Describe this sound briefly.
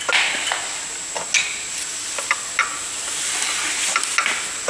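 Light metallic clicks and taps, irregular and spread out, as a Harley-Davidson Evolution engine's camshaft is worked back into the gearcase and its gear is brought into mesh with the timing marks lined up.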